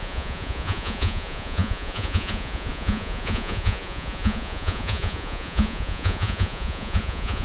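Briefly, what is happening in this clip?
Computer keyboard being typed on: a quick, irregular run of key clicks as a long number is keyed in, over a faint steady low hum.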